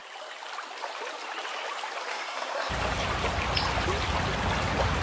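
Flowing creek water fading in gradually, with a low rumble joining about two and a half seconds in and two faint high chirps.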